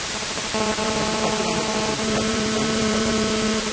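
Steady hiss of recording noise, joined about a second in by a steady electrical hum: one low tone with a ladder of overtones that holds flat and stops just before the end.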